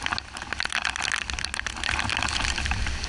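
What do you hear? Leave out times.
Tropical-storm rain: a steady hiss of rainfall with raindrops striking the GoPro's housing as sharp, irregular ticks.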